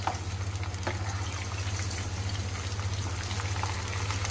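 Cornflour-coated potato fries deep-frying in very hot oil, a dense steady sizzle and crackle of bubbling oil. A slotted spoon stirs them, with a couple of soft knocks about a second in. A steady low hum runs underneath.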